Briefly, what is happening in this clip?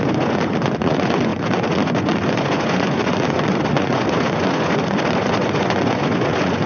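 Wind rushing over the microphone of a camera mounted on a moving motorcycle at highway speed.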